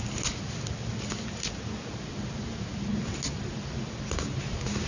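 Scattered sharp clicks and light taps, four of them louder, as stickers are handled and pressed down onto a paper planner page.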